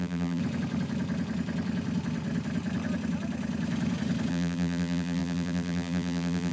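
ATV engine idling steadily with an even low pulse.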